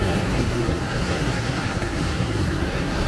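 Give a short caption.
Airport apron noise: a steady rumble with a faint constant whine from parked jet airliners and ground equipment running nearby.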